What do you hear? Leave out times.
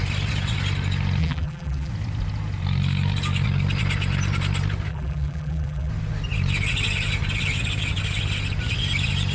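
Komatsu D20P bulldozer's diesel engine running steadily under load.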